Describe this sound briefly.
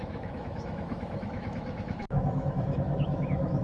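Diesel locomotive engine running with a rapid low throb, getting steadily louder as the train approaches.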